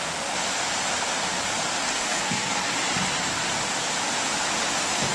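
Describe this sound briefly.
Steady rush of ocean surf washing up the beach, an even noise that holds at one level.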